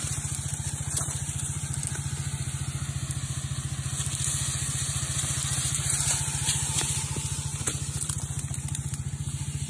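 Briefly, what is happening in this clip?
Spray gun hissing as it sprays a herbicide mist onto weeds. Under it runs the steady hum of the small Robin 3.5 hp petrol engine that drives the power sprayer's pump.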